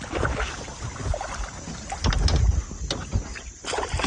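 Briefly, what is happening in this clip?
Hooked sheepshead thrashing and splashing at the surface beside a small aluminum boat, with water lapping at the hull and a few knocks.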